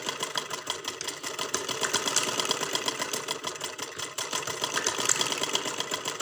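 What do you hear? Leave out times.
Domestic sewing machine stitching along the edge of a fabric strip: a rapid clatter of needle strokes that swells and eases as the speed changes.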